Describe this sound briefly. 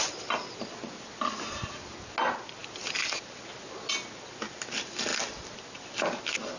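Kitchen knife cutting a green bell pepper on a wooden cutting board.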